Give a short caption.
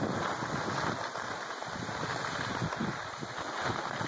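Wind rushing over the microphone together with the scrape of skis sliding on snow during a downhill run: a steady rushing noise that swells and eases unevenly.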